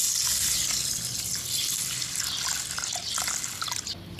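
Water poured from a ceramic pitcher into a plastic basin of raw rice, splashing as the basin fills and covers the grains; the pour stops near the end.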